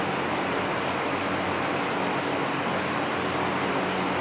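Steady, even hiss of background noise with a faint low hum underneath.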